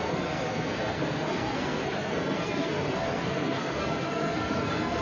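Steady hiss of shallow stream water running over stones, with a faint steady whine joining about two-thirds of the way in.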